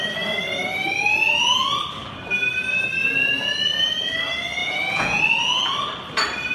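A siren wailing: a tone that rises slowly in pitch over two to four seconds, drops back and rises again, over a steady rushing background. It cuts off abruptly near the end.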